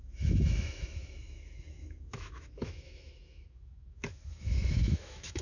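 A person breathing out heavily twice, about half a second in and again about four and a half seconds in, with a few sharp clicks in between.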